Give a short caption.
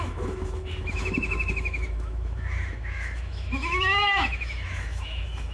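Goats and kids bleating.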